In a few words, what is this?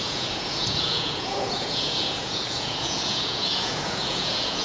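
animal call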